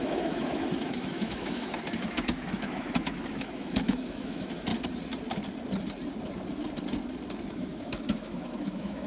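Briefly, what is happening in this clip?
3½-inch gauge live-steam locomotive and its ride-on train running along a raised miniature track: a steady rushing run of exhaust and wheels, broken by scattered sharp clicks, that gradually gets quieter.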